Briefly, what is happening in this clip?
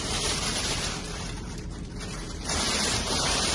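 Clear plastic wrapping crinkling and rustling as it is pulled off a stainless steel waffle maker.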